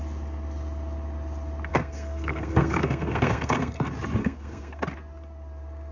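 Sany mini excavator's engine running steadily while the bucket digs into the ground, with a spell of scraping and clattering as the bucket teeth tear through soil and roots from about two to five seconds in.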